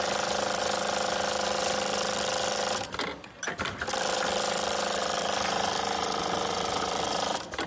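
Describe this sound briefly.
Semi-automatic flap disc making machine running in repeating cycles.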